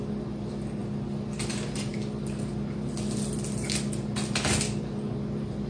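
Soft, scattered crackles and clicks of fingers pulling apart a cooked fish on a foil-lined tray, a few short strokes with the loudest near the middle, over a faint steady hum.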